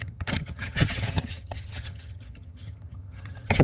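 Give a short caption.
A deck of tarot cards being shuffled by hand.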